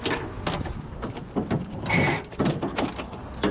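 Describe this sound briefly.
Clanks, knocks and rattles of a metal hand truck stacked with soda cases being moved in a delivery truck's cargo box and wheeled over pavement.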